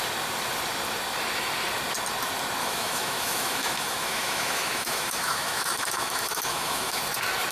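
Small sharp clicks of a new carbon brush and its spring being worked by hand into a plastic alternator brush holder. There is a single click about two seconds in, then a scattered run of clicks over the last three seconds, over a faint steady hiss.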